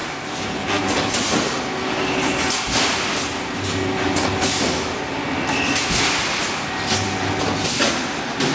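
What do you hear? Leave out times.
Automatic rebar mesh welding machine running: a continuous metallic clatter of repeated clanks and knocks as the welding cycle and mesh feed go on.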